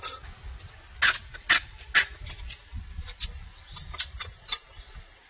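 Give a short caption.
Scattered sharp clicks and knocks as a raw plucked duck is handled and cut on a wooden board.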